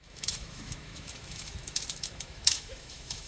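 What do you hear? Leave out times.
Dry twigs and brush crackling and snapping as they are pulled apart by hand.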